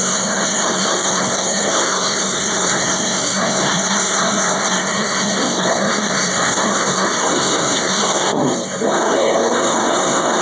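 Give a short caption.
Steady rush of running water from a bath sprayer rinsing a puppy in a steel tub.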